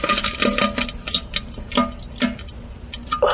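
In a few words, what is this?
liquid drips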